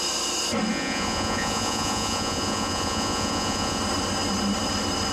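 A Detroit Diesel 6-71 two-stroke diesel in a school bus is cranked, catches about half a second in and settles into a steady idle, running on only five of its six cylinders. A steady low-air-pressure warning buzzer sounds over the engine because the brake air tank has not yet built pressure.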